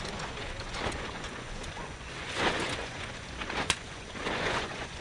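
Low wind rumble on the microphone, with a few rustling scrapes and one sharp click about three and a half seconds in from camping gear being handled as a folding camp cot is put together.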